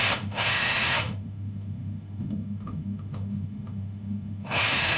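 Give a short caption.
Cordless drill drilling a hole through a shotgun cartridge held in a vise, the bit working in a pre-made indent so it bites.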